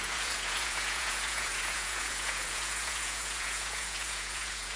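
Congregation applauding: a steady round of many hands clapping that slowly dies down toward the end.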